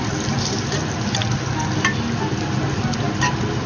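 Bacon slices sizzling in hot fat in a frying pan: a steady hiss with scattered sharp pops and crackles.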